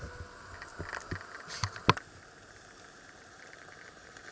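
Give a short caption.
A few light knocks and clicks over a faint steady background hum.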